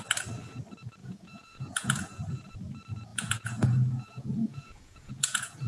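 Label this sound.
keyboard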